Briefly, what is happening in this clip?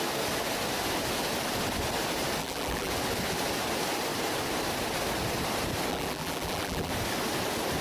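Airbus A320-214's CFM56 turbofan engines on landing approach: a steady, broad rushing roar, with wind buffeting the microphone underneath.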